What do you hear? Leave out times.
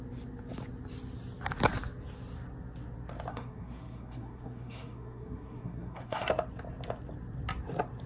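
Scattered light clicks and taps of plastic lids being pushed and slid around a wooden cat treat-puzzle board, over a steady low hum.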